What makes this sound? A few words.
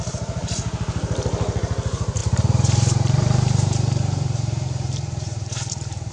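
motor vehicle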